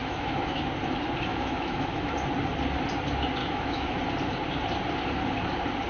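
Steady rushing noise with a faint constant hum, unchanging throughout, with a few faint ticks.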